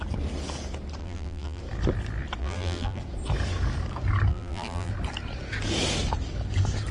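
A pig grunting close by, over a steady low rumble.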